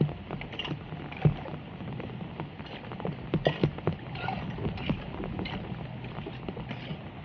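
Heavy rain falling on a flooded road, with irregular splashing and sloshing as hands dig debris out of a clogged street drain under shallow floodwater.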